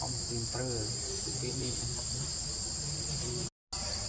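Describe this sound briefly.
Forest insects droning steadily in two high-pitched bands, faint against the quiet.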